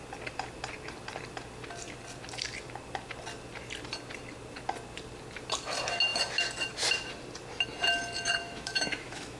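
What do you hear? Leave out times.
Wooden chopsticks scraping and clicking against a ceramic rice bowl as rice is scooped out of it, with chewing in between.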